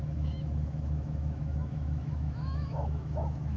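A motor running with a steady low throb, pulsing about four to five times a second, like a boat engine. Near the end, birds call over it: a quick run of rising and falling notes, then two short yaps.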